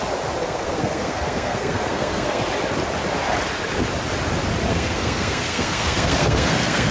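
Gulf of Mexico surf breaking and washing up the beach in a steady rush, with wind buffeting the microphone. One wave breaks louder about two-thirds of the way through.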